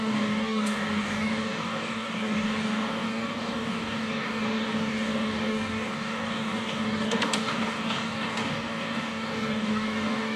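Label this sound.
engine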